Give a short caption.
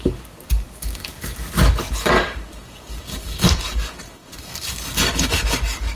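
Kitchen knife cutting raw chicken thigh on a plastic cutting board: irregular knocks of the blade on the board and short scraping strokes.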